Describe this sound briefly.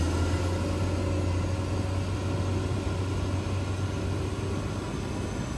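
CAT D6R XL bulldozer's diesel engine running steadily with a heavy low drone.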